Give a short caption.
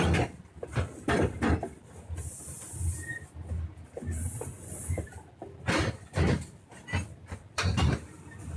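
Freight train tank cars rolling past, their wheels giving irregular clunks and knocks over the rail joints, with a few stretches of high hiss.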